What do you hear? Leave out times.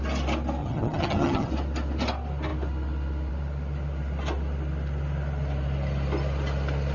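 SANY SY75C-9 crawler excavator's diesel engine running steadily with a deep hum while the machine travels on its steel tracks.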